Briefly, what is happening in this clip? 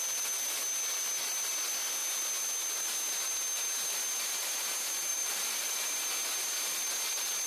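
Jet dragster turbine engines running at the drag strip's start line: a loud, steady hiss with a high whine held on one pitch, creeping slightly higher.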